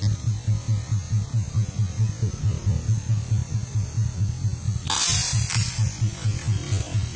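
A single sharp air-rifle shot about five seconds in, followed by a fainter knock about half a second later. Under it runs a low hum pulsing roughly three times a second.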